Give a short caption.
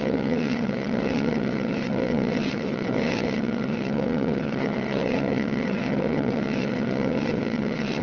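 A small engine running steadily, with a regular ticking beat over its hum.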